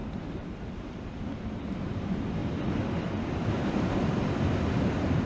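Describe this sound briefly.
Ocean surf washing against jetty rocks, with wind buffeting the microphone.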